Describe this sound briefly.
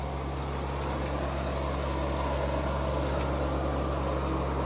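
John Deere F935 front mower's three-cylinder Yanmar diesel engine running steadily under load while it mows grass.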